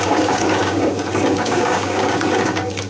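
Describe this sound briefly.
A steel ladle stirring hot water in an aluminium pan as rava semolina is sprinkled in, giving a continuous watery swishing and scraping. There are two sharp knocks.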